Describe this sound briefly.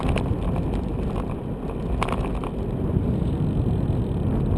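Bicycle riding over a rough, patched road surface: a steady rumble of tyre and wind noise, with several sharp knocks and rattles scattered through.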